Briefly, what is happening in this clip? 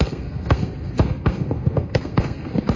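Aerial firework shells bursting in quick succession.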